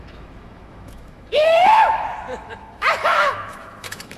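Two loud yells from a person: the first rises in pitch and is held for about a second, and a shorter, wavering one follows about half a second later.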